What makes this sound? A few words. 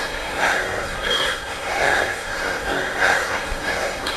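breathing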